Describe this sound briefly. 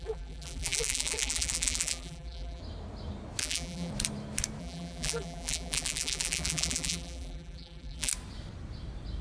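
Retractable ballpoint pen clicked over and over with the thumb: two short quick runs and a few single clicks.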